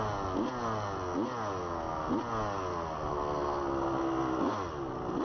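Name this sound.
dirt bike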